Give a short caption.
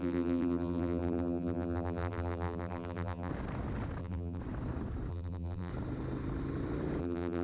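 KTM 1290 Super Adventure R's V-twin engine running on a gravel road under heavy wind noise, the bike slowing overall.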